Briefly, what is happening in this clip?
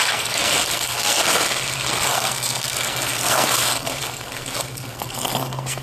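Crinkling and rustling of a foil-faced insulation sheet as a person shifts and kneels on it, in several bursts, with a few small metallic clinks. A faint steady low hum runs underneath.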